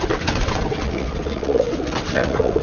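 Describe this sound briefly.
A loft full of racing homer pigeons cooing, several birds overlapping, with sharp wing flaps and scuffles now and then.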